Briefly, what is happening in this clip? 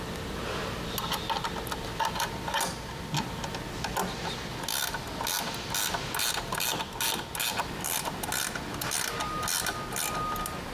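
Wrench loosening bolts inside a steel light-tower frame.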